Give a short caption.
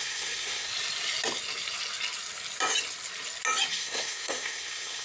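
Ground meat sizzling in a nonstick pan, with a steady high hiss, while a metal spoon stirs it, scraping and knocking against the pan in irregular clicks.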